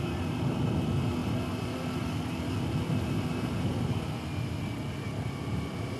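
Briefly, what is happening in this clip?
Sport motorcycle engine running under way at fairly steady revs, heard from the rider's helmet, with a constant rush of wind. The revs hold steady for a long stretch.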